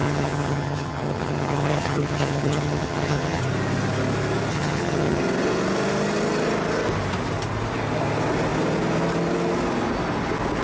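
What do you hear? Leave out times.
1967 Ford Fairlane GT's V8 engine running under way.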